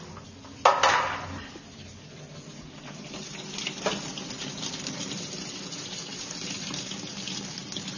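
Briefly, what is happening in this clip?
Samsung top-loading automatic washing machine filling its drum with water, a steady rush of incoming water.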